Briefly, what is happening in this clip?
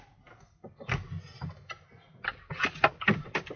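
Clicks, taps and rattles of hand tools being handled at a tractor cab window: a snap-off utility knife and metal straight edge against the glass and tint film.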